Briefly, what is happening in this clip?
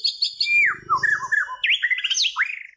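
White-rumped shama singing: a varied run of clear whistled phrases, up- and down-sliding notes and fast high trills, broken by short pauses.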